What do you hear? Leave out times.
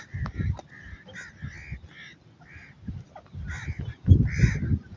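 Francolins calling.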